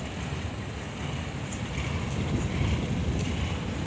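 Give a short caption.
Wind buffeting the phone's microphone: a low, uneven rush that swells and eases, over a faint outdoor background.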